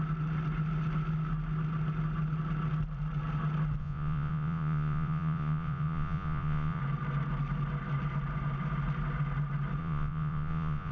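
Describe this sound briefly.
Motorcycle engine running at a steady cruise, heard from the saddle: an even low drone with a fainter whine above it, holding the same pitch throughout.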